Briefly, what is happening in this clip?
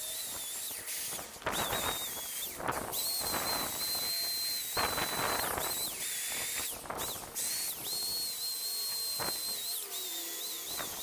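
Wire wheel grinder running against an alloy wheel rim, stripping heavily oxidized, many-layered paint: a steady high whine over a scratchy hiss.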